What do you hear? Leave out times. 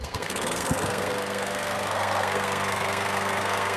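A few scattered clicks and knocks.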